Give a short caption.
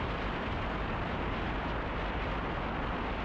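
Wind buffeting a microphone on a moving bicycle: a loud, steady rushing noise with a heavy low rumble that masks everything else.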